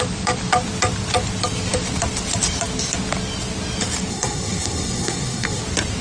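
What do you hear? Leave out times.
Small plastic toy figures tapping on brick pavers as they are hopped along.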